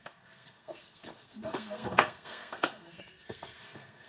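A few sharp knocks and clatters of wooden boards being handled on a plywood work table, the loudest about two seconds in.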